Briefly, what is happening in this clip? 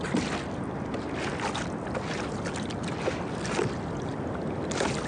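Water lapping against the hull of a small boat drifting on a calm sea: short, irregular slaps and splashes over a steady hiss.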